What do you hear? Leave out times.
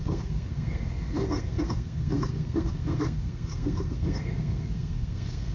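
Steel dip pen nib scratching across paper in short, irregular strokes as calligraphy letters are written, faint, over a low steady hum.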